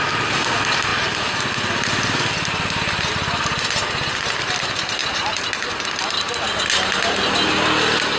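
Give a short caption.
Busy roadside ambience of indistinct voices and passing traffic, with crackling and popping from corn cobs roasting over a charcoal brazier.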